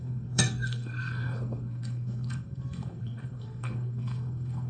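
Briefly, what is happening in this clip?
Metal spoon scraping and clinking against a plate of rice, with about five sharp clinks.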